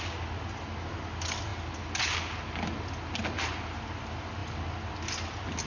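Drill rifles being spun, slapped and caught in hand: a string of sharp, irregular slaps with a light metallic rattle, about seven in all, with a short echo after the loudest.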